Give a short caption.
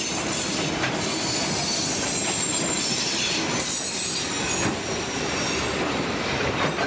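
Hopper wagons of the Penrice limestone train ('the Stonie') rolling past close by: a steady heavy rumble and clatter of steel wheels on the rails, with high-pitched wheel squeal coming and going.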